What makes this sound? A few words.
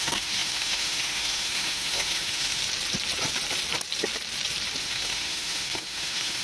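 frying fish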